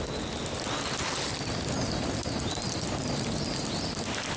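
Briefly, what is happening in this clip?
Wood campfire crackling, with irregular sharp pops and snaps. Faint high bird calls repeat in the background.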